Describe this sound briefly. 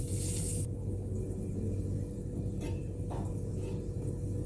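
Wooden spatula knocking and scraping against a nonstick frying pan as sliced onion and garlic are stirred in sizzling margarine.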